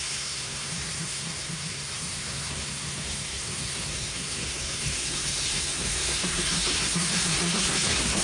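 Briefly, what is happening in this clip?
Puffing Billy narrow-gauge steam locomotive approaching and passing, growing steadily louder.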